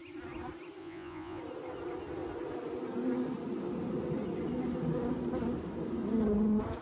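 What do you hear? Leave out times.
Honey bees of a newly hived swarm buzzing steadily in a mass over the open top bars of a hive.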